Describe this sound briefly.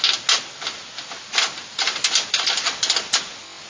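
Motherboard standoffs being screwed by hand into a computer case's metal motherboard tray.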